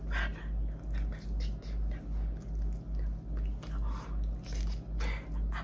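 A low hum throbbing evenly about two and a half times a second, with soft lip smacks and mouth clicks over it.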